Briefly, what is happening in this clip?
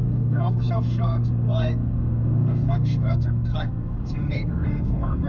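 Cabin sound of a supercharged 2007 Mustang GT's 4.6-litre V8, with an off-road H-pipe exhaust, driving with a steady low drone.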